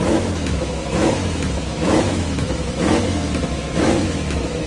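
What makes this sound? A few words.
motorcycle engine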